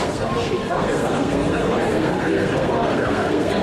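Crowd chatter: many people talking at once, their voices overlapping into an indistinct babble.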